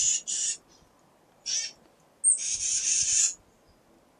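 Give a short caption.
Black-capped chickadees calling: bursts of buzzy 'dee' notes.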